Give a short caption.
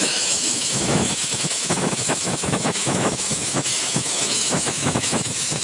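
Gas welding torch flame hissing steadily while welding aluminium, with faint scattered crackles.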